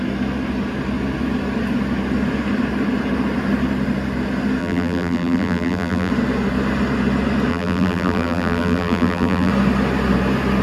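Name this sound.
backhoe loader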